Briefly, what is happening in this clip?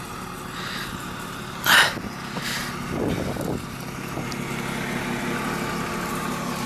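Car engine idling steadily.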